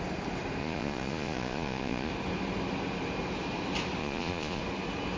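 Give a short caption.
R62 subway train on an elevated line pulling away: a steady rumble with wheels clicking over rail joints and switches.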